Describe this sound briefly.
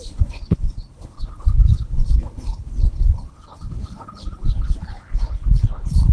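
Zebra dove cooing.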